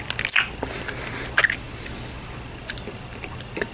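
Close-up wet mouth sounds of a man working a lollipop in his mouth: sharp smacking clicks, the loudest about half a second in and another at about a second and a half, then a few small ticks.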